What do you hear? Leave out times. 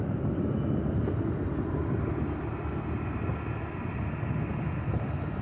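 Steady engine and road noise from the moving vehicle carrying the camera as it drives along a paved street, with a low hum under it.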